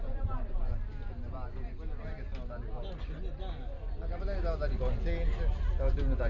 milazzo, harbour - aliscafo ferry leaving
the ustica aliscafo ferryboat is leaving to the island of lipari
Milazzo ME, Italy, 18 October, 16:50